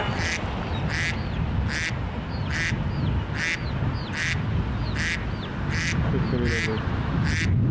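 A bird gives a harsh call over and over at an even pace, about ten calls in all, roughly one every three-quarters of a second, over a low steady rumble.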